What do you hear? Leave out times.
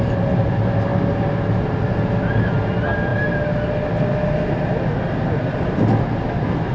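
Running noise of a JR West 221 series electric train heard from inside the passenger car: a steady rumble of wheels on rail throughout.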